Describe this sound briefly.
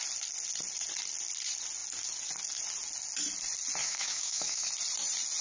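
Eggs frying in hot oil in a wok for an omelette.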